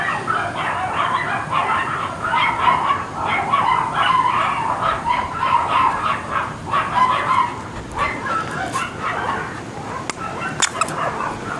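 Yellow Labrador puppy vocalizing in a rapid run of short sounds while tugging a pom-pom toy on a string, stopping about nine seconds in. A few sharp clicks follow near the end.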